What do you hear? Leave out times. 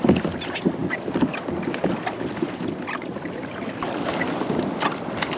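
Water splashing and lapping along the hull of a Hobie Outback pedal kayak being pedaled hard, with irregular small splashes and knocks.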